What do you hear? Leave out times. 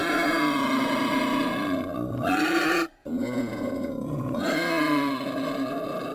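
Warthog calls: three long, drawn-out pitched calls.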